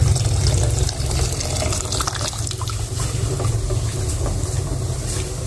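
Fresh coconut water pouring from a hole in a coconut and trickling and splashing into a steel pot of mung beans, over a steady low rumble.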